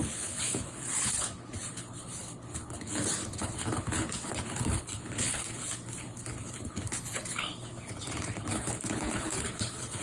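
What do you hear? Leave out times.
Fingers scratching and picking at packing tape on a cardboard box: irregular short scrapes, clicks and small tearing sounds.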